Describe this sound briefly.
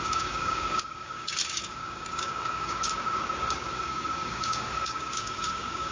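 Small sharp plastic clicks and scrapes at irregular intervals as fingers work the nozzle and cap off the top of an aerosol spray paint can. A steady high-pitched tone runs underneath throughout.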